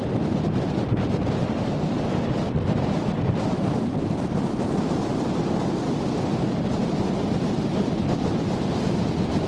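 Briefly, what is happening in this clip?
Steady wind rumble buffeting the camera microphone.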